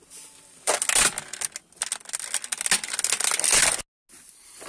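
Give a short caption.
Hollow plastic toys cracking and crunching under a car tyre rolling over gravel, in several separate crushes with abrupt cuts between them: a toy blaster, a small toy car and a toy bus.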